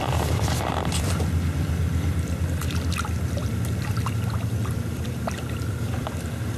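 Small hooked perch being lifted out of the water on a float rod: a brief rustle about half a second in, then a scatter of light splashes and drips as the fish wriggles at the surface, over a low steady hum.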